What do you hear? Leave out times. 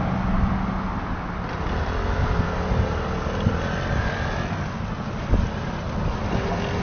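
Road traffic with wind on the microphone.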